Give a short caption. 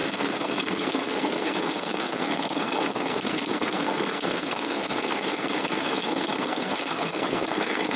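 Light rain falling on foliage.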